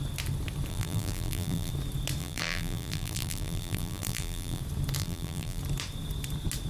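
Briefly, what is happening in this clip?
Campfire burning with a steady low rumble and constant wood crackle.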